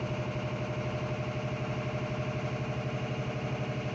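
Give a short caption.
A motor running steadily: a constant low hum with a steady higher tone above it, unchanging in level.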